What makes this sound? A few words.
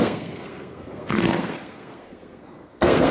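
firework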